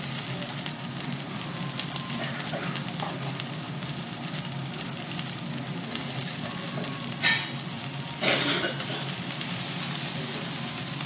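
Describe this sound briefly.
Cubes of Kobe beef sirloin sizzling on a hot steel teppanyaki griddle, with a steady hiss and many small crackles, while a knife and fork tap and scrape on the steel.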